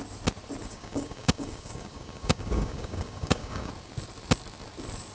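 Clock ticking faintly and evenly, about one tick a second, with a few soft, faint rustles between the ticks.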